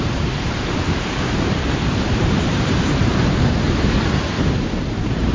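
Wind buffeting the microphone in a steady, rumbling rush over the wash of surf on a sandy beach.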